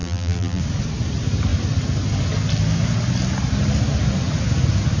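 Steady low rumble with an even hiss above it: outdoor background noise, with no calls from the baby monkey.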